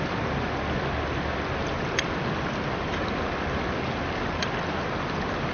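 Steady rush of flowing river water, with two brief sharp clicks.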